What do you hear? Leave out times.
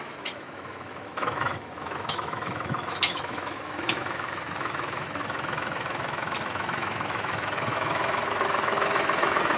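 Swaraj tractor's diesel engine running steadily as the tractor drives close past, pulling a tine cultivator.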